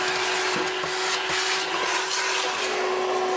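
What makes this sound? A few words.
drill, vacuum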